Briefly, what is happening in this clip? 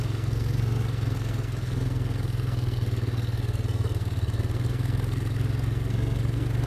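Polaris Magnum 500 ATV's single-cylinder four-stroke engine running steadily under way.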